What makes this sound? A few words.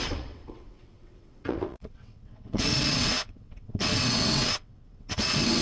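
cordless drill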